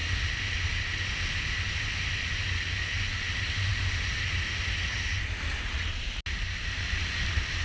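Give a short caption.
Steady wind rush and low buffeting on the camera microphone with engine and road noise from a motorcycle riding at speed.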